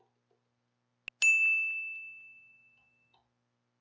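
A sharp click, then a single bright bell-like ding that fades away over about two seconds.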